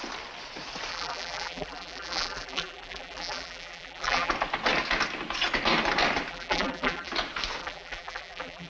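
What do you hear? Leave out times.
Steady rain of a storm outside.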